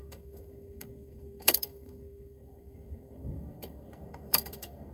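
Several sharp clicks over a low steady hum, with a faint steady tone that stops about three and a half seconds in; the loudest click comes a little under two seconds in.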